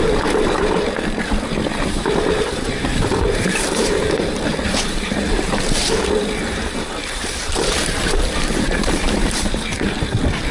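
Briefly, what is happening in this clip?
Orbea Rallon mountain bike riding over a rough, washed-out dirt trail: knobby tyres rolling and crunching over the ground, with frequent sharp knocks and rattles as the bike hits rocks and bumps.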